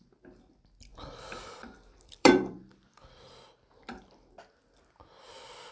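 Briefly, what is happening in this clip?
Close-miked eating of spicy instant noodles: wet chewing and mouth clicks, with several long, loud slurps as the noodles are drawn into the mouth.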